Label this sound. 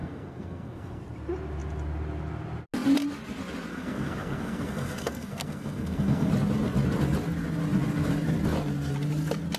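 engine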